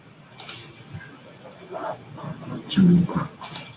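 A few faint, sharp clicks of a computer mouse as a presentation is being shared in a video call, with a quiet murmur of a voice about three seconds in.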